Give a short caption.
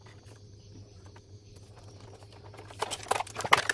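Hands working wires and a plastic connector on an air-conditioner indoor unit.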